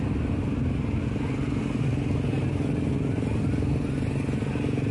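A large convoy of small motorcycles riding together, many engines running steadily at once.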